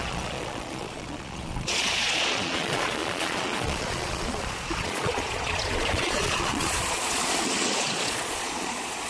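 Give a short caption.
Small sea waves washing in over a rocky shore and surging through a narrow channel between the rocks, the rush of water swelling and falling back several times.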